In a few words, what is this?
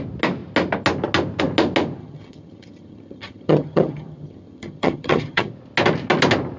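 hammer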